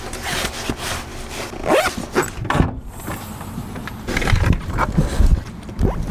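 Handling noise of a multi-effects pedal being packed into a padded soft gig bag: rustling and knocking, with one sharp knock just before two and a half seconds in. About halfway through comes a steadier low rumble of outdoor noise with more scattered handling sounds.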